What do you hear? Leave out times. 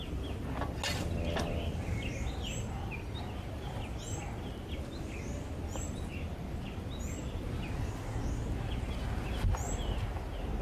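Small birds chirping and twittering on and off throughout, over a low rumble.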